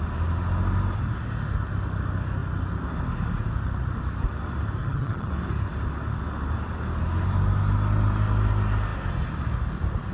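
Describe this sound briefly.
A motor scooter's engine running through town traffic.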